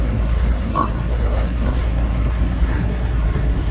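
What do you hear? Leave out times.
Road noise inside a moving car's cabin: a steady low rumble of engine and tyres on wet pavement, with faint scattered ticks.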